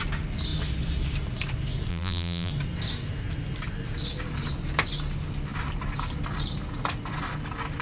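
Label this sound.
kitten eating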